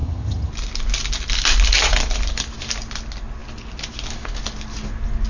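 A foil Pokémon booster pack wrapper crinkling and being torn open, with the loudest ripping about one and a half seconds in. Light clicks and flicks of cards being handled follow.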